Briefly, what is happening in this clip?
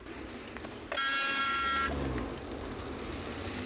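Vehicle horn sounding over steady road and engine noise heard from inside a moving car.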